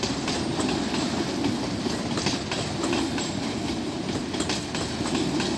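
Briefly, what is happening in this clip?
Container wagons of a freight train rolling past. Steel wheels make a steady rumble on the rails, with a continuous clatter of clicks and knocks as the wheels cross the rail joints.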